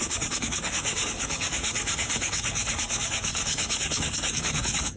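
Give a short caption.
Small bristle brush scrubbing wet suede with suede shampoo. Brief, uneven strokes come first.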